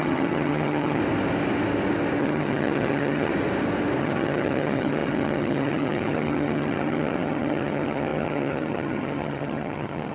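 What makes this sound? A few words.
truck engine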